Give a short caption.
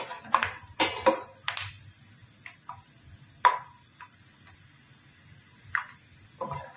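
Slotted steel spatula stirring peanuts frying in oil in a steel pan: irregular clinks and scrapes of metal against the pan over a faint sizzle of hot oil.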